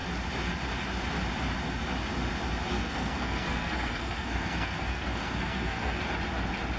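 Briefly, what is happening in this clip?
Railway work train or track machine running on newly laid track: a steady heavy rumble with rail clatter.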